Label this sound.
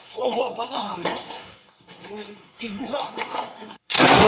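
machine gun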